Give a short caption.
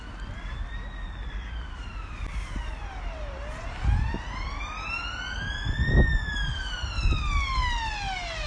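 A siren wailing.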